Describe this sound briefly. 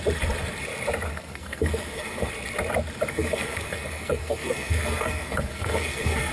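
Small waves lapping and slapping against the hull of a kayak at the water's edge, in irregular splashes and low knocks.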